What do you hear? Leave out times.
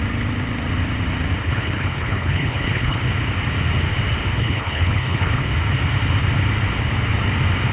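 Off-road motorcycle engine running steadily while the bike rides along a rough gravel dirt track, with wind rushing over the camera's microphone.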